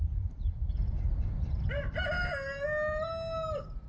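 A rooster crowing once, starting about two seconds in, its call ending in a long steady note of nearly two seconds.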